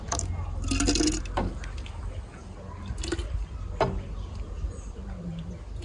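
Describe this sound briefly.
Steel ladle clinking and scraping against a metal basin and the rim of a glass jar as strawberry jam is scooped and poured into the jar, several scattered clinks with wet sounds of the jam.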